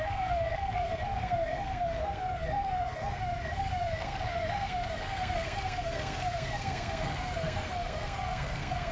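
Ambulance siren, a rapid wail that sweeps down in pitch and jumps back up about two and a half times a second without a break. Under it runs the low rumble of idling vehicle engines.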